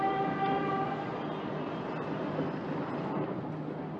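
A vehicle horn sounds one steady note for about a second near the start, over a continuous rumble of street traffic.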